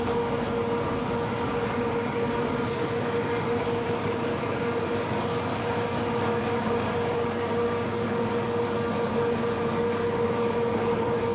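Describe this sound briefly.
Apex 2037M-DSS three-head deburring machine running steadily: its abrasive belt and two stations of rotating disc heads make a constant hum with a steady high whine.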